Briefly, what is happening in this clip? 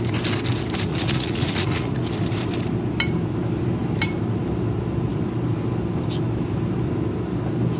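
Chef's knife slicing through a seaweed-wrapped gimbap roll on a plastic cutting board, with repeated crisp cuts and taps of the blade on the board.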